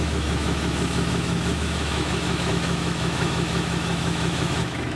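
Cummins inline-six turbo-diesel pickup engine idling steadily, with a loud even hiss over it that stops near the end.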